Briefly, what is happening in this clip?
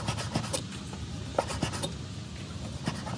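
Kitchen knife slicing raw beef on a round wooden chopping board.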